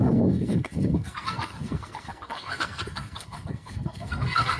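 Free-roaming desi chickens clucking and squawking in alarm as they are chased. The calls come in short repeated bursts that grow strongest near the end. Loud thumping and rustling of someone running through grass comes first, fading after about a second.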